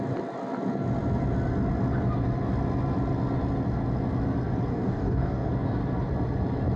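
EMD F3 diesel locomotive running, a steady engine drone with a deeper rumble coming in about half a second in and holding steady.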